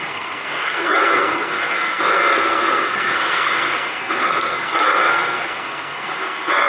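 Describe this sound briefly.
Performance soundtrack of rushing, static-like noise: a steady hiss.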